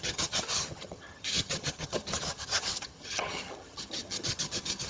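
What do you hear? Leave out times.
Small kitchen knife sawing through a lemon on a wooden cutting board: runs of quick back-and-forth rasping strokes through the rind, with a few sharp knocks against the board.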